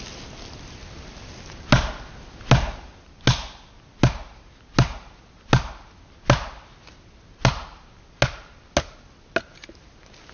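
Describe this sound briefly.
A blade being driven down through a short upright log to split it.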